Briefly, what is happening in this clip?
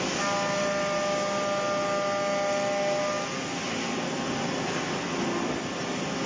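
Mazak Integrex-200IV ST CNC turning center running a machining cycle.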